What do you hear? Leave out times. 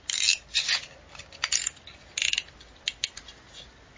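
A small screwdriver and a utility knife prying and scraping at a small plastic-and-metal piece of a keychain flashlight, making irregular clicks, scrapes and small snaps.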